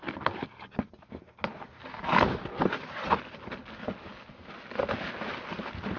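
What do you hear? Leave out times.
Cardboard box being opened and handled, with scraping flaps and short knocks.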